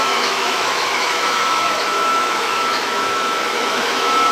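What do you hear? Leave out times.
Robot vacuum cleaner running, a steady whir with a constant high whine and an occasional faint tap.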